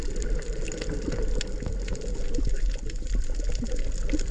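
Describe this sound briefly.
Water heard through an underwater camera during a freedive.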